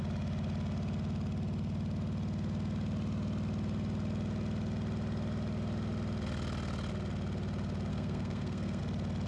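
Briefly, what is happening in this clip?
Harley-Davidson Heritage Classic's Milwaukee-Eight 114 V-twin running through a Rinehart exhaust while the bike is ridden at a steady pace.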